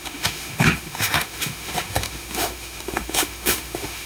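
Hands pressing and pulling a glued leather repair patch over a sofa armrest: scattered soft crinkles and taps, the sharpest just under a second in.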